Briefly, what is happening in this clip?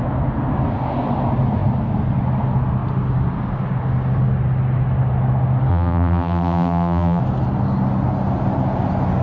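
Steady drone of road traffic on a nearby highway, a low hum with a constant pitch under broad road noise.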